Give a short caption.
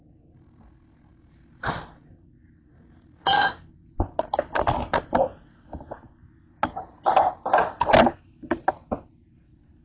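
Irregular knocks and clatters of things being handled on a kitchen counter: two single knocks.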